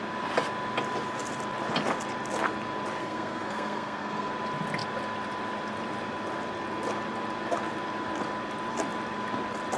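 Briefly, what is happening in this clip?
Water running from a garden hose into a plastic tote, filling a washing-soda electrolysis bath.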